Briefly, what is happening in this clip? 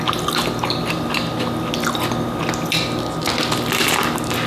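Close-up eating sounds of a person biting and chewing corn on the cob dipped in butter sauce: scattered small crunches and wet mouth clicks, over a faint steady hum.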